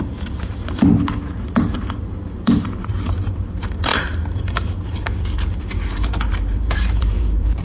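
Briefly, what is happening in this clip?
A small cardboard product box being opened and unpacked by hand: scattered sharp taps and clicks of the cardboard.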